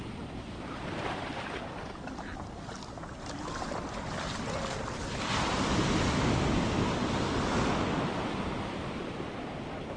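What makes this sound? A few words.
ocean waves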